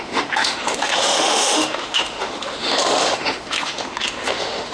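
Cutlery clicking against bowls and plates during a meal, with a noisy wet stretch of eating or slurping noodles about a second in and again around three seconds.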